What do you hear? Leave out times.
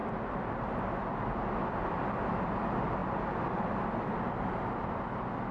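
Steady road and tyre noise of a car driving through a road tunnel, heard from inside the cabin.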